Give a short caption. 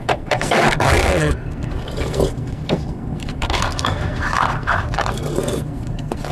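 Eating at the table: metal spoons scraping and clicking against plastic tubs of soup, with soup sipped off a spoon.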